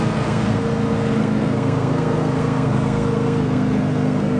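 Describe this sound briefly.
2003 Corvette Z06's LS6 V8 with long-tube headers and Borla Stinger exhaust, heard from inside the car under hard acceleration on a race track.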